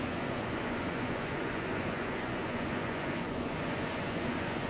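Steady drone of industrial plant machinery running, an even noise with a low hum underneath.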